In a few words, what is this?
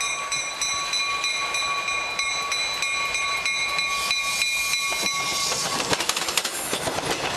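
train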